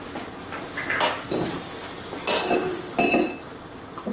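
Cutlery clinking and scraping against a plate as food is eaten fast, with two sharp clinks that ring briefly about halfway through.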